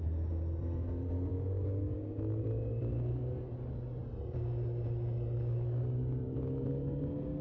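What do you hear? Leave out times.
Honda sport motorcycle engine heard from the rider's seat, pulling along the road with its revs climbing.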